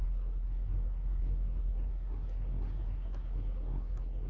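Steady low rumble of a car engine idling.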